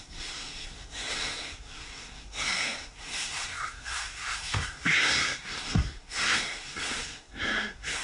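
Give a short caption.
A man breathing hard and unevenly under the strain of holding a forearm plank.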